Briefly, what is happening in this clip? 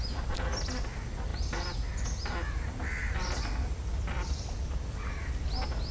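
Birds calling in the trees: repeated harsh caws and many short, high chirps scattered through, over a low steady rumble.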